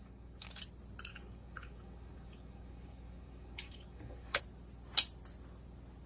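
A spoon scraping and spreading cake batter in a square metal baking pan, in a string of short, soft scrapes with two sharper clicks a little past halfway.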